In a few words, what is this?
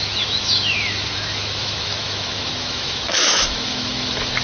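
breath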